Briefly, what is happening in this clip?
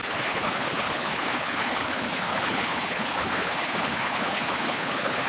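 Small brook running and splashing over stones.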